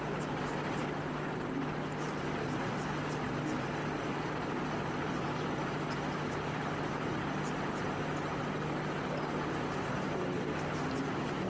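Steady background room noise: a constant low hum under an even hiss, with a few faint clicks.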